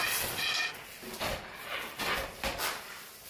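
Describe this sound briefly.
Hand scraping and rubbing on glazed wall tiles and the edge of a marble slab, cleaning away mortar.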